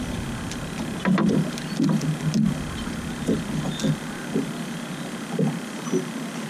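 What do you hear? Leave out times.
Water lapping against the hull of a small boat.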